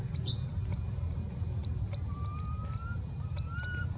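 Steady low rumble with scattered short, high chirps and two thin, slowly rising whistled calls a little past the middle.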